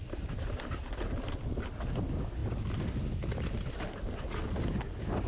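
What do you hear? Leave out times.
Wind buffeting the action camera's microphone as a steel hardtail mountain bike rolls along a dirt trail, with tyre rumble and many short rattling clicks from the bike over bumps.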